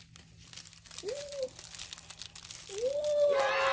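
Clear plastic wrapping crinkling in short crackles as it is handled and pulled open around a fruit daifuku.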